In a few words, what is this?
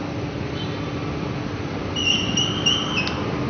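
traffic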